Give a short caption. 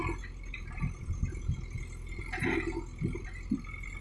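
JCB backhoe loader's diesel engine running steadily while the rear backhoe digs.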